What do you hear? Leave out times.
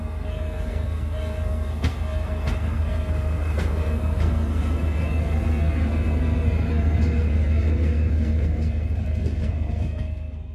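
DB Cargo class 290 diesel-hydraulic shunting locomotive approaching, its engine growing steadily louder as it nears.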